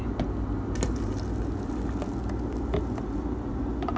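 Thick blended green smoothie pouring slowly from a blender cup into a plastic pitcher, faint and wet, with a few soft ticks of the cup against the pitcher.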